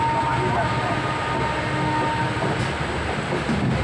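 Steady low rumble of a slowly moving Indian Railways train, heard from inside the coach, with a short knock near the end.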